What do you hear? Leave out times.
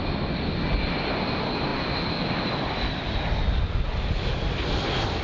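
Airbus A400M Atlas's four TP400 turboprop engines and eight-bladed propellers droning as the aircraft flies low overhead.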